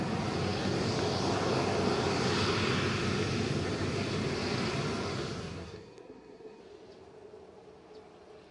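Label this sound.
jet engine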